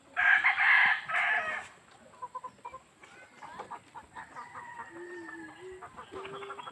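A rooster crows once, loudly, about half a second in, for about a second and a half, followed by quieter short calls of chickens clucking.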